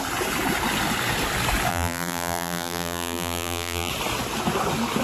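Steady rush of running water beside a swimming pool, with a brief voice near the end.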